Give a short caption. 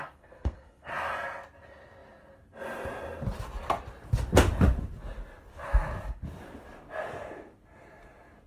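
A man breathing hard from exertion while holding a wall sit.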